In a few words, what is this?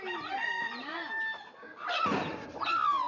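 chicken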